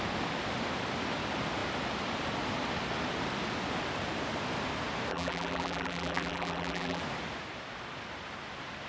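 Waterfall on a small stream in full flow: a steady rush of falling, churning water that drops to a lower level about seven and a half seconds in.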